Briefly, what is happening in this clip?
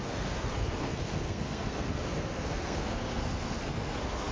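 Surf washing up the shore in low breaking waves, a steady rush of water, with wind buffeting the microphone.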